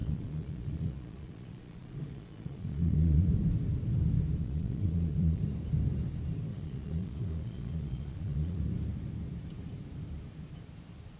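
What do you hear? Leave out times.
Heavy rain falling steadily.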